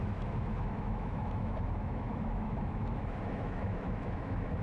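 A car driving through a long rock tunnel, heard from inside the cabin: steady engine and tyre noise.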